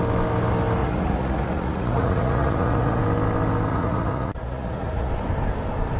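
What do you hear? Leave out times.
Italika Z150's single-cylinder four-stroke engine running at cruising speed, heard from the rider's seat with wind rush over the microphone.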